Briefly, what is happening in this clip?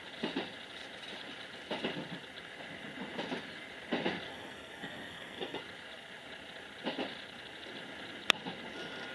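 JR West 221 series electric train running along the line, heard from inside the car.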